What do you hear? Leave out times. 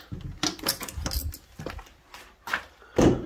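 Footsteps and scattered knocks and thuds as someone walks across a debris-strewn floor.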